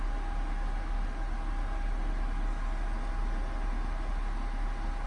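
Steady fan noise with a low hum underneath and a faint steady tone above it, unchanging throughout.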